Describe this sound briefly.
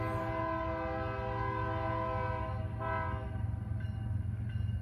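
BNSF diesel freight locomotive's multi-chime air horn sounding three long blasts, the last the longest. A steady low rumble of the train rolling by runs under the horn.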